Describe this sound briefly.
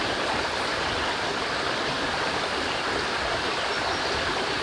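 Steady, even outdoor rushing noise with no distinct events, of the kind made by water or surf on a shore.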